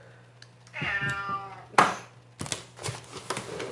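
Domestic cat meowing: one drawn-out meow about a second in, a sharp thump just after, and a second meow starting near the end.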